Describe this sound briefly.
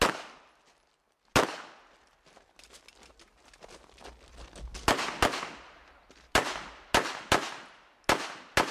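Rapid 9mm pistol fire from a Smith & Wesson M&P9 Pro: strings of quick shots, often in pairs, each with an echo. The strings are broken by short pauses while the shooter moves between shooting positions.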